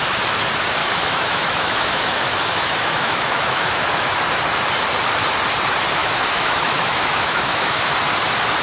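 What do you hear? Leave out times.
Mountain stream rushing and splashing over rocks in small cascades: a steady, even rush of water.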